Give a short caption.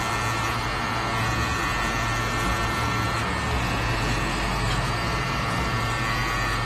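Pen-style tattoo machine buzzing steadily as it needles ink into skin.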